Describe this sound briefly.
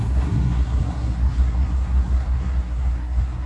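Low, steady engine rumble running throughout.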